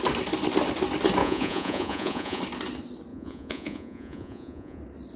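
Sewing machine running fast in straight stitch for free-motion embroidery, a rapid even run of needle strokes that stops about two and a half seconds in.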